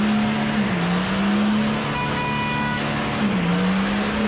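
A vehicle engine running loud and steady, its low drone dipping and rising in pitch a few times, with a brief higher tone lasting about a second, a little after two seconds in.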